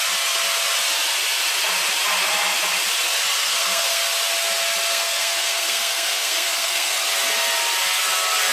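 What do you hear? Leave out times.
Handheld angle grinder running continuously, cutting into the steel frame rail of a 1968–72 GM A-body car. Its high whine shifts in pitch and dips briefly a couple of times as the wheel bears into the metal.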